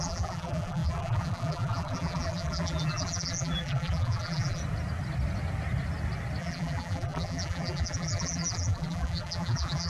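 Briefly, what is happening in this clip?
Horned lark singing.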